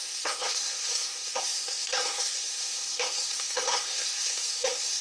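Sliced mushrooms, onions and bell pepper sizzling as they sauté in a square pan, with irregular knocks and scrapes of a wooden spoon stirring them, the sharpest knock about two seconds in.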